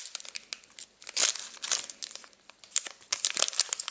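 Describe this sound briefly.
Foil Pokémon booster pack wrapper crinkling and tearing open in repeated bursts as the cards are pulled out of it.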